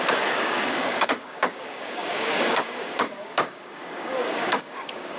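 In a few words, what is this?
wood carving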